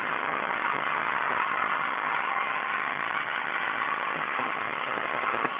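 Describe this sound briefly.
Trix model freight train running on layout track: a steady whir of the locomotive motors and wheels, with a few faint clicks.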